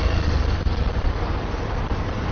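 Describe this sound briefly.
Riding noise of a motorcycle on a city road at night: steady wind rumble on the microphone over the bike's engine and tyre noise.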